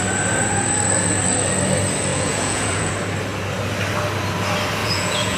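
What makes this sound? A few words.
background hum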